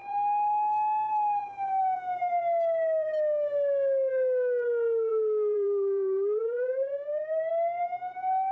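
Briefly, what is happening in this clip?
Fyr-Fyter Penetrator police siren on its wail.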